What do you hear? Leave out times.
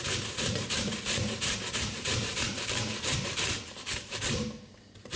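Apples being grated on a hand grater.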